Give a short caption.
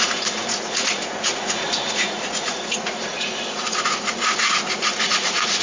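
A knife scraping raw tuna flesh off a tuna collar on a wooden cutting board, as when making negitoro. It comes in runs of quick rasping strokes.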